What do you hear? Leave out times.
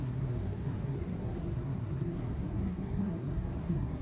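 Steady running noise of a Sydney Trains Tangara electric double-deck train in motion, heard inside the passenger car, mostly low.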